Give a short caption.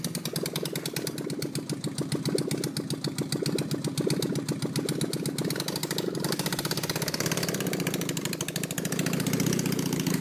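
Yamaha-engined stayer pacing motorcycle running close by, loud and steady.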